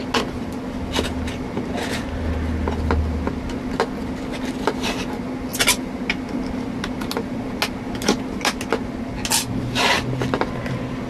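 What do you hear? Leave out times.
Hard plastic housing parts of a steam iron being handled and fitted together: scattered clicks and taps, with a few short scrapes, over a faint steady hum.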